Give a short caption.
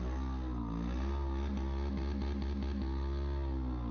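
Honda CBR500 motorcycle engine revved hard over and over, its pitch sweeping up and down, during a stationary burnout with the rear tyre spinning on the concrete.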